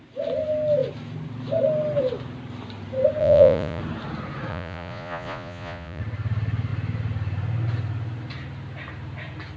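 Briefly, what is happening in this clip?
A caged dove cooing.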